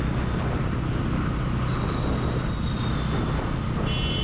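Motorcycle riding through city traffic: steady engine, road and wind noise picked up by the action camera's microphone. A short high beep comes near the end.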